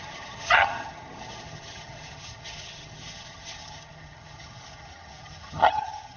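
Goldendoodle puppy barking twice: two short, high yaps, one about half a second in and one near the end.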